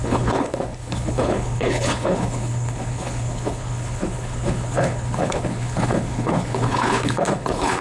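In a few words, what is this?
bike chain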